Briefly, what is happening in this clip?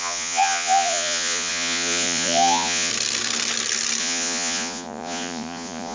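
A steady motor-like drone with a hiss underneath.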